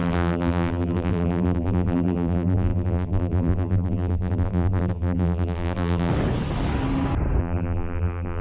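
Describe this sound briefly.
Wind buffeting hard on the microphone of a motorcycle riding at speed, over engine and road noise. The sound's character changes abruptly a few times, as at clip joins.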